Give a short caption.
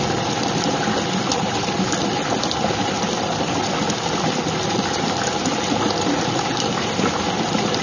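Steady heavy rain falling, an even hiss with scattered faint drop ticks.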